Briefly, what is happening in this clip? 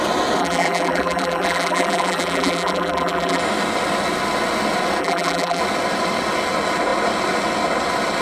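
Small gas burner's flame running with a steady, unbroken hiss as a drinks can is heated over it.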